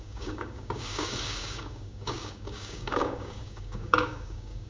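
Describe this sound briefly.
A cardboard toy box being handled on an artificial-grass mat.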